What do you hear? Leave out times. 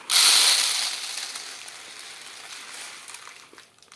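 Plastic packet of rye grain crinkling as it is handled and opened.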